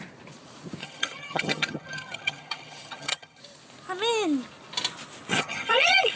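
A boy's short, high-pitched wordless vocal sounds: a falling call about four seconds in, another around six seconds, and quick laughing yelps near the end. A few knocks and clicks from handling come in between.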